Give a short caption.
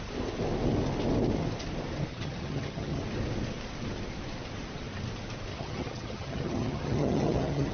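Steady rain hissing.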